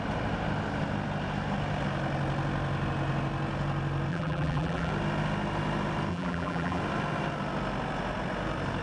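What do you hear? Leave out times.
Claas Elios 230 tractor's diesel engine running, its speed rising and falling as the tractor manoeuvres.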